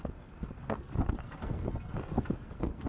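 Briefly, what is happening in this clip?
Vehicle driving along a rough gravel mountain road: a steady low rumble with wind buffeting the microphone and frequent irregular knocks and rattles as it runs over the bumps.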